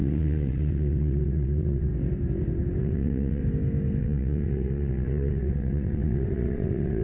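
Off-road vehicle engine driven hard through deep mud and water, its pitch rising and falling as the throttle is worked.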